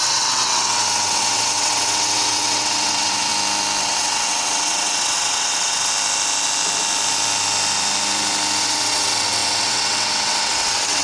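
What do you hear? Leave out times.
24V cordless pressure washer running with the trigger held. Its pump motor whines steadily under the hiss of the water jet.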